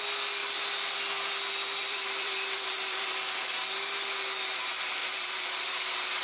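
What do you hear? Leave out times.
Corded angle grinder with a cut-off wheel cutting into a steel casing.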